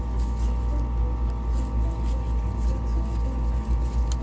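Steady low machine hum, with a few faint clicks near the end.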